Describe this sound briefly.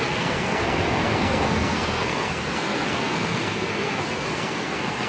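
Steady rushing of a muddy river in flood, its fast, high brown water churning past.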